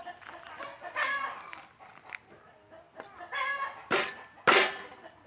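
A heavy cleaver chops through pork ribs on a thick wooden chopping block: three hard chops in the second half, well under a second apart, which are the loudest sounds. Before them, chickens cluck and call.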